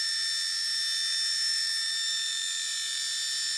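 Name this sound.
toy helicopter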